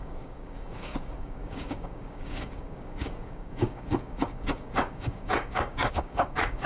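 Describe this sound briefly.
A knife cutting through a firm, crumbly red-and-blue bath product on a cutting board.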